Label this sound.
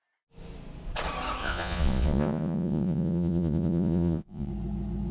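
car engine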